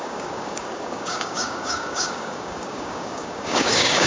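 A bird calls faintly three times in quick succession, about one and a half seconds in, over a quiet outdoor background. Near the end a louder noise comes in.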